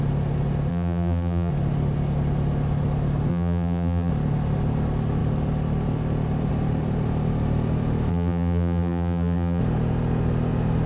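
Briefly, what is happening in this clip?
Honda Transalp XL700V's V-twin engine running steadily at cruising speed on the road.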